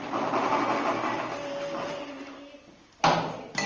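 Breath blown into an empty plastic water bottle: a rushing hiss with a faint low note that fades out. A little after three seconds a drinking glass is struck and rings, and a second, lighter strike follows near the end.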